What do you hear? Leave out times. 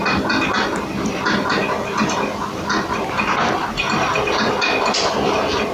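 Miniature model train running on its track.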